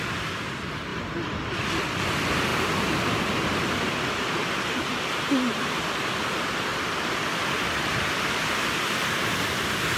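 Ocean surf washing onto a sandy beach: a steady hiss that swells about a second in and eases near the end.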